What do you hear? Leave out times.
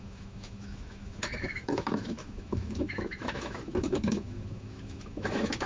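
Dishes and a pot being washed by hand in a metal sink: scattered light clinks, knocks and scrubbing.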